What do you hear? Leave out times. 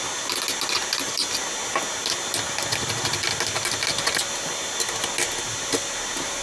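Irregular sharp clicks and taps of a small screwdriver, tiny screws and fingers against a laptop's plastic bottom case as it is unscrewed and taken apart, some clicks coming in quick clusters.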